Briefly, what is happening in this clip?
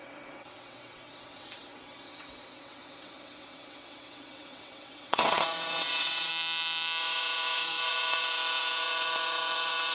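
AC TIG welding arc on aluminium, welding a 6061 bung onto a cast aluminium intercooler.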